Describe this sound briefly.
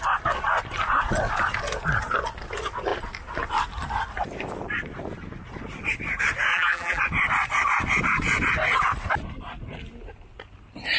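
Dog panting rapidly in two spells.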